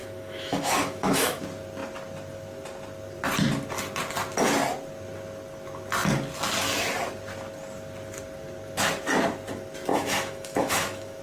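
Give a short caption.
Kitchen knife chopping a red kapya pepper on a wooden cutting board.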